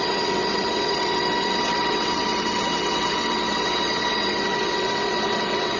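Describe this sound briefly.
A pair of WindyNation 8-inch 12-volt electric linear actuators running with a steady motor whine as they slowly push a jet boat's engine hatch open.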